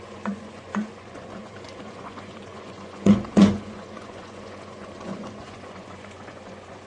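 Rice simmering in jaggery syrup in a pot over high heat, giving a steady bubbling hiss with a few light clicks. About three seconds in come two sharp knocks, close together.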